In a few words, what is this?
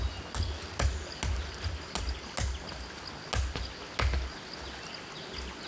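hand tool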